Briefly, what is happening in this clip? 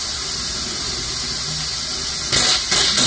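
Propane hissing steadily from a bottle, through an adapter, into the gas magazine of a Tokyo Marui Saiga 12 SBS gas blowback shotgun as the magazine is charged.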